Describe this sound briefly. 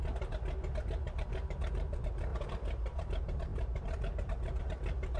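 Loud, steady rumble of wind on the microphone over a boat motor running at trolling speed, with water churning at the stern.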